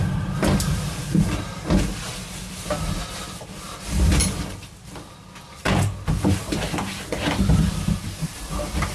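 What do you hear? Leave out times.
Irregular knocks and clunks of kitchen items and cupboard doors being handled at a counter.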